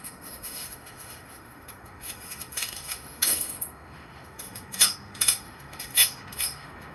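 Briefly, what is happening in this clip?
Kitchen knife cutting the core out of a red bell pepper.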